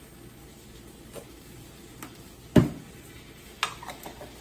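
Kitchen handling sounds during burger assembly: a loud thump about two and a half seconds in, then a few sharp clicks about a second later, over a faint steady sizzle of food frying on the stove.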